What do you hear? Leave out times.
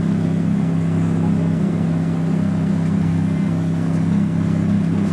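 A loud, steady low hum throughout.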